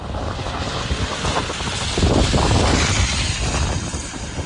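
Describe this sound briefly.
Nissan X-Trail diesel SUV driving through water-filled muddy ruts, its tyres splashing and throwing mud over the engine, with wind on the microphone.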